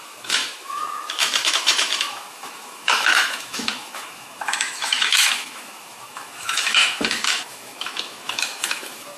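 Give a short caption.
Large plastic building blocks and toy gear parts clicking and snapping as they are pressed together and handled.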